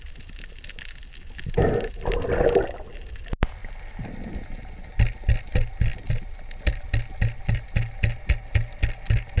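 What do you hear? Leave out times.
Muffled underwater noise picked up by an action camera in its waterproof housing during a dive over a reef.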